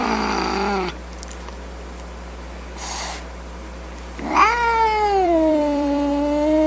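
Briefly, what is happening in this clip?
A cat yowling.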